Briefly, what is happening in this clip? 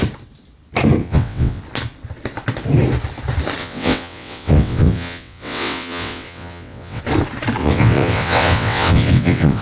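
Trading-card packs being taken from their cardboard box and handled: plastic pack wrappers crinkling and rustling in irregular bursts, with a few sharp knocks as packs and box are set down on the table.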